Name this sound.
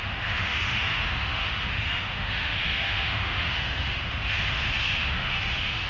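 steam locomotive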